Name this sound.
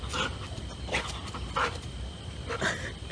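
dog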